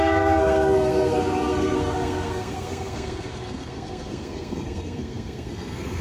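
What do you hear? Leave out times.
A freight train's diesel locomotive air horn sounds a multi-note chord.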